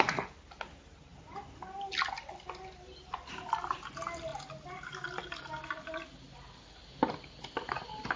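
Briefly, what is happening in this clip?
A thick chocolate cocoa drink poured from a foil ration pouch into a drinking glass, liquid glugging faintly.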